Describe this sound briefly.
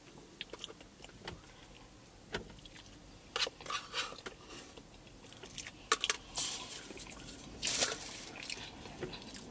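Close-up eating of fried chicken: irregular crisp crunches and bites with chewing in between.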